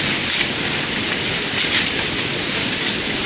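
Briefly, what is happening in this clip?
Footsteps crunching in deep snow as a person walks away through the woods, heard as scattered crisp crunches and crackles over a steady hiss.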